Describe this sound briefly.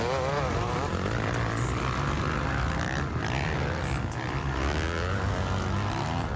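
Several motocross dirt bikes racing, their engines revving up and down with quick rises and drops in pitch as the riders work the throttle and shift.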